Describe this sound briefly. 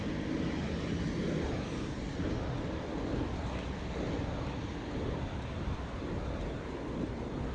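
Busy road traffic heard from a bicycle riding right alongside it: cars and heavy trucks running and driving past, over wind rushing on the microphone.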